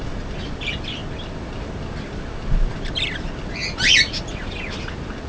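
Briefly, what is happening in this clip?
Budgerigar chirping in short, scattered high calls.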